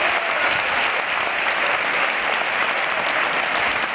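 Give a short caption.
Audience applauding steadily, an unbroken ovation with a few voices calling out over it.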